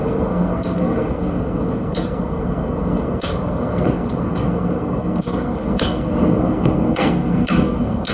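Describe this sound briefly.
A frozen red-bean ice candy in its thin plastic bag being handled and bitten: scattered short, crisp crackles, about nine.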